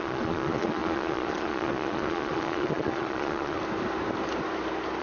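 Boat engine running steadily with a constant low hum, with wind buffeting the microphone.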